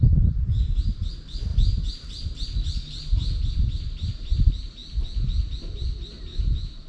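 A bird calling in a fast series of short, repeated high chirps, about five a second, for most of the stretch, over an irregular low rumble.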